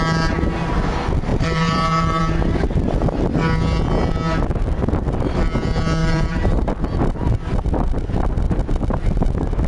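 Boat horn on an excursion boat sounding a series of steady single-pitch blasts, each about a second long with short gaps, four in all, ending about two-thirds of the way through. Wind rumbles on the microphone throughout and gets gustier after the last blast.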